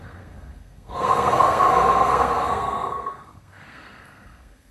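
One long audible breath by a man lying on his back on a yoga mat, a soft airy hiss lasting about two seconds that starts about a second in and fades out.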